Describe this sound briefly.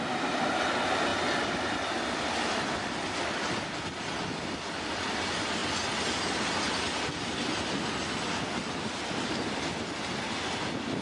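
Electric-hauled freight train passing at speed.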